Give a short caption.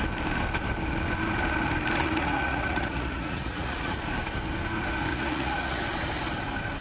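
Yamaha XTZ 250 Ténéré motorcycle riding at road speed, heard from a camera mounted low by a wheel: a steady rush of wind and road noise over the single-cylinder engine's drone.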